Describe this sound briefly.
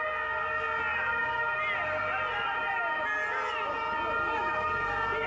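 Two-tone police siren sounding steadily, switching back and forth between a low and a high note, over shouting crowd voices.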